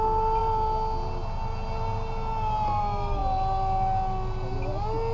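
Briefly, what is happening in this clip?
Electric motor and propeller of a small RC flying wing whining steadily overhead.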